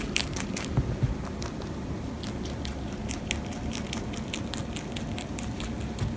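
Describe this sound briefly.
Lop-eared rabbit chewing lettuce and a twig.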